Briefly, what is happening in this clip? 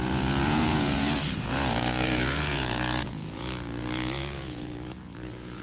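Motocross dirt bike engine revving up and down as the rider works round the track.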